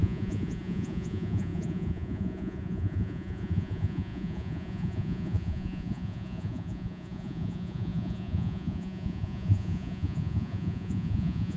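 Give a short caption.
Kubota M6040SU tractor's four-cylinder diesel engine running steadily under load as it pulls a trailer of rice sacks, a low drone that rises and falls slightly in level.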